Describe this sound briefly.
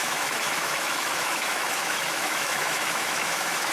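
Shallow stream water running steadily over rocks and leaf litter, an even rushing trickle with no breaks.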